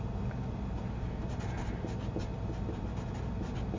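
Felt-tip marker writing on paper, a run of short strokes that come mostly from about one and a half seconds in, over a low steady hum.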